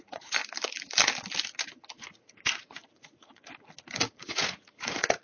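Clear plastic wrap crinkling and tearing as it is pulled off a trading-card hanger box by hand: a quick, irregular run of crackles.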